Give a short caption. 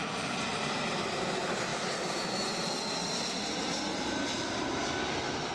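Airbus A320-200 airliner on final approach passing low overhead.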